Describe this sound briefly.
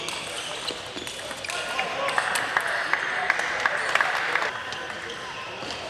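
Table tennis ball clicking off the bats, the table and the floor, a string of short sharp ticks, with voices in the hall behind them.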